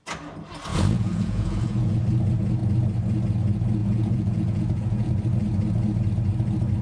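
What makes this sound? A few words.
car engine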